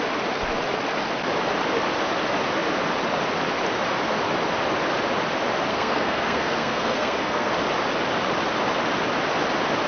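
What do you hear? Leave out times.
Swollen Jizera river in flood.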